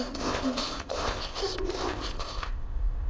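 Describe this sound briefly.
Small gasoline engine of a handheld garden cultivator being pull-started.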